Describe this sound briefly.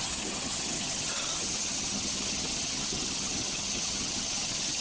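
Water pouring and splashing steadily from the row of 108 stone temple water spouts, with a couple of faint clicks.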